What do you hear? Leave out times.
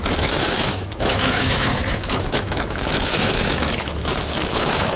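Thin paper treat bag crinkling as it is opened and handled while roasted nuts are dropped into it by hand, in bursts with a couple of brief pauses.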